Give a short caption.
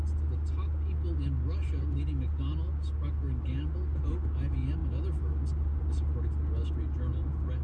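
Steady low road and engine rumble inside a moving car's cabin, with a muffled voice speaking under it throughout.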